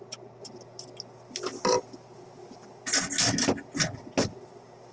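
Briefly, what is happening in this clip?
Small clicks, taps and scrapes of tools and wire leads being handled on an old valve radio chassis while a replacement capacitor is put in place.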